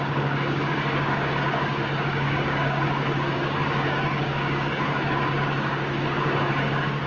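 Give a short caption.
Tractor-mounted borewell drilling rig running at a steady, even pitch, its diesel engine holding one note over a continuous rush of water spraying up out of the bore around the drill pipe.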